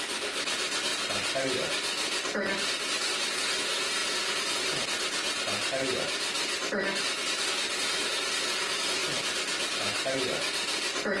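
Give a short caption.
Handheld P-SB7 spirit box sweeping through radio frequencies.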